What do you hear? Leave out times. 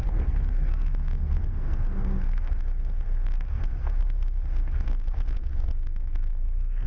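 Dashcam recording from inside a car's cabin: the steady low rumble of the car driving slowly along a street.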